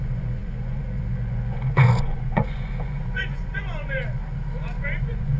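Drift car engine idling steadily, with one sharp knock about two seconds in.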